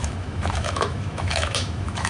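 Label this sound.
dog chewing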